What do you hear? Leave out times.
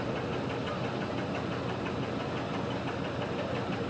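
Truck engine idling steadily nearby, a fast, even clatter over a low hum that does not change.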